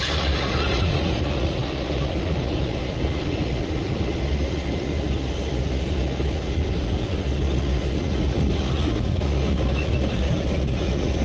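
Airbus A320neo's twin turbofan engines rumbling steadily as the jet rolls down the runway during a rejected-takeoff run.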